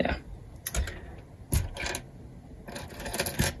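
Small plastic LEGO pieces clicking and clattering as a hand picks through a loose pile of minifigure parts: a few separate clicks, then a quick run of clicks near the end.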